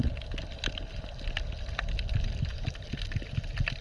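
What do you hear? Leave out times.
Underwater sound picked up by a diver's camera: water moving and gurgling against the housing, with many scattered sharp clicks and crackles throughout.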